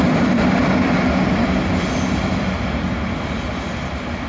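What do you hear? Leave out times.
Electric-hauled double-deck regional train, led by a DB class 112 electric locomotive, running past on the rails and pulling away.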